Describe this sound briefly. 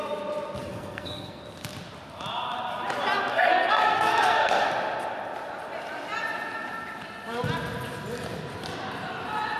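A futsal ball kicked and bouncing on a hard indoor court, a few sharp thuds, under raised voices of players and onlookers calling out, in an echoing gym.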